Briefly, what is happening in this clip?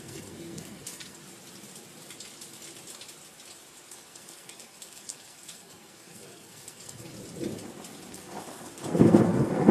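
Steady rain with thunder.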